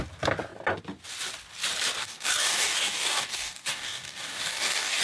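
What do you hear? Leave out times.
Tissue paper rustling and crinkling as gloved hands unwrap a pair of trainers in a cardboard shoebox.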